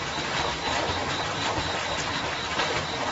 中路坑生態園區, 埔里鎮桃米里 - Next to the pool
Next to the pool, Bird calls
Zoom H2n MS+XY
Nantou County, Taiwan, 10 June 2015, 06:51